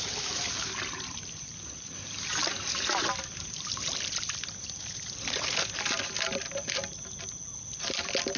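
Water trickling and dribbling with rustling as a blue PVC-pipe eel trap is pulled out of a flooded rice field, with sharp clicks about three seconds in and again near the end.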